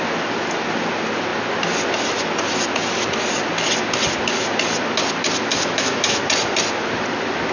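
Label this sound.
paint brush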